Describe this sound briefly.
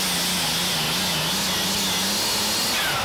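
Turbocharged alcohol engine of a White super stock pulling tractor running at full power under load as it pulls the sled, its pitch sagging slowly as the load builds.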